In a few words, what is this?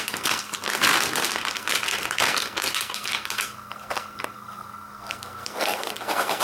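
chip bag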